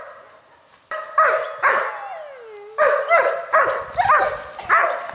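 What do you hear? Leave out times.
German Shepherd protection dog barking hard at the decoy.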